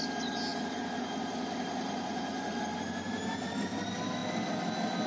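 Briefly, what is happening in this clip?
Diesel-electric locomotive's engine running steadily as it pulls a commuter train slowly out of the station.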